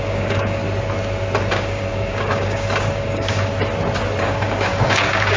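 Courtroom room tone through the microphone feed: a steady low hum and a faint steady higher tone, with a few soft, scattered clicks.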